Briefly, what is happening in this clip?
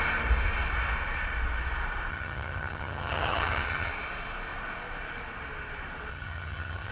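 Cars passing one at a time on a highway.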